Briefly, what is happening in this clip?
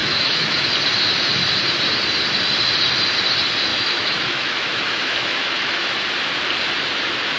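Steady rain falling.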